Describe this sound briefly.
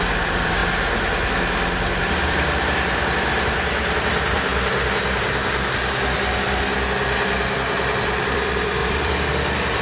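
Large boat-yard forklift's engine running under load as it lifts a rigid inflatable boat clear of the water on its forks and drives off with it. The engine note shifts several times.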